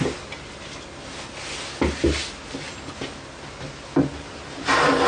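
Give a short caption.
Hand plane shaving the edge of a maple board in a series of short, uneven strokes.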